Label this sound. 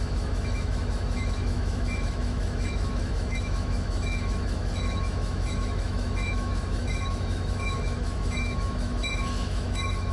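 train bell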